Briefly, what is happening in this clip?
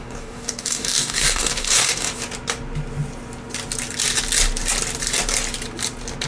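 Wrappers of Panini NBA Hoops trading card packs crinkling and being torn open in short, irregular bursts.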